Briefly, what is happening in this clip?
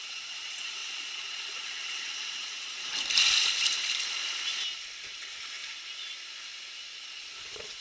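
Steady hiss of a rushing river stream around a drifting inner tube.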